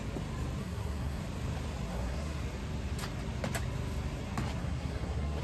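Steady low engine rumble, with a few sharp clicks or knocks from about three seconds in.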